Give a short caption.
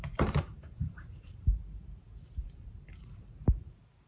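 A foil skincare pouch crinkling and rustling as it is handled and squeezed to get out the last of its liquid, with scattered small clicks.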